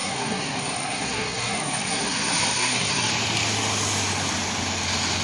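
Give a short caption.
Bus engines and road traffic running steadily around a bus terminal.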